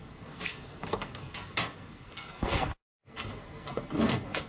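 Handling noise from battery charger leads and a plastic Anderson connector: scattered clicks, knocks and rustles, with a louder scrape about two and a half seconds in. The sound drops out completely for a moment just after three seconds.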